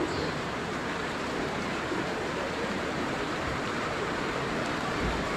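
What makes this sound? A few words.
rain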